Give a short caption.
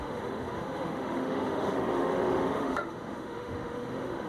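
A steady mechanical hum, like a motor running.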